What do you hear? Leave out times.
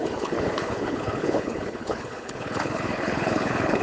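Small motorcycle engine running steadily while riding along a rough dirt track.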